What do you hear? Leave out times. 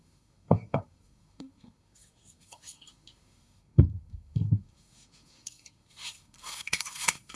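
Cocktail-making sounds at a wooden bar: a series of separate knocks and clinks of a glass jar and a steel jigger, with short stretches of liquid noise.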